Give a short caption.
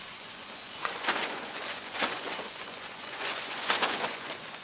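Steady hiss and sizzle of water and dock leaves heating in a cast-iron skillet over a campfire.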